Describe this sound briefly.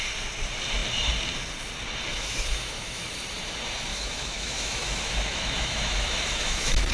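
Wind buffeting a helmet-mounted camera's microphone over the steady hiss and splash of water spraying off a wakeboard being towed across a lake.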